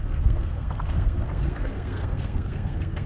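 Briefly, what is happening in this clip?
River water lapping and small splashes from a crowd of fish at the surface, under a steady low rumble of wind on the microphone.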